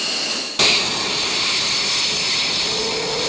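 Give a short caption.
Fighter jet engines taxiing, a steady loud jet noise with a high whine.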